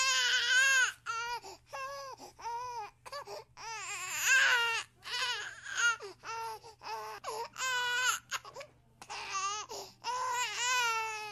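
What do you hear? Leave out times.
Newborn baby crying: a long run of high-pitched wails, each rising and falling in pitch, with short catches of breath between them.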